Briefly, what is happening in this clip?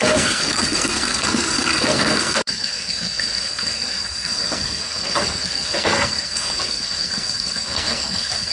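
Water trickling and splashing.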